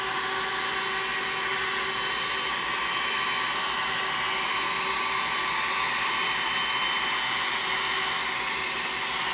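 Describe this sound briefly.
Handheld electric hot-air blower running steadily, a rushing blow with a constant hum tone, as it heats wet epoxy resin on a canvas to make it flow and move.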